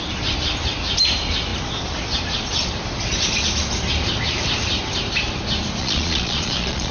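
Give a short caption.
Birds chirping.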